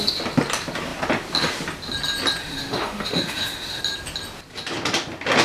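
Siamese cat eating dry kibble from a ceramic bowl: a run of small crunches and clicks, with kibble clinking against the bowl. About four and a half seconds in, a plastic pet-food bag rustles for just over a second.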